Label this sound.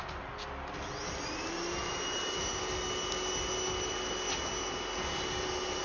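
air blower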